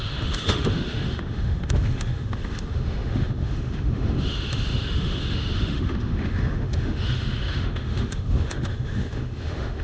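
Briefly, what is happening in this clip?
Single-speed cyclocross bike ridden hard over rough race ground, rattling and clicking, with wind rumbling steadily on the action camera's microphone.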